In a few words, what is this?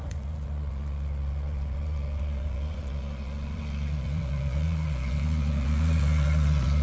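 plow truck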